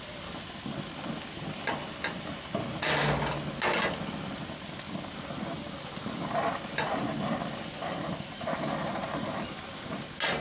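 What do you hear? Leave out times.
Bacon and pork sizzling on the hot grates of a Weber gas grill, a steady hiss.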